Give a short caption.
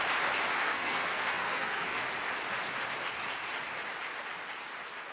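Audience applauding after the performance.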